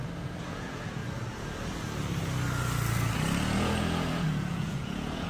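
A motor vehicle driving past: its engine grows louder to a peak about two and a half to three and a half seconds in, then fades.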